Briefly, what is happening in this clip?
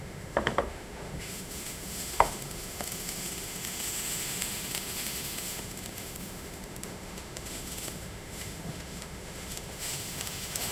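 Soufflé omelette sizzling softly in a frying pan as it is folded over with spatulas.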